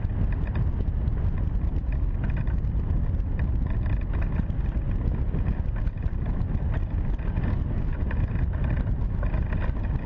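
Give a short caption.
Steady, loud rush of flight wind buffeting the microphone of a camera mounted on a hang glider in flight, heaviest in a deep rumble and unbroken throughout.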